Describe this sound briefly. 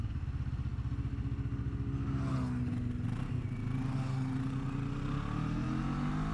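Yamaha FZ-09's three-cylinder engine running under way, with heavy wind rush on the microphone.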